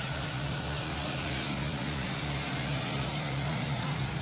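Tractor diesel engine running steadily while it pulls a loaded trailer through river water, a constant low drone with an even, fast pulsing.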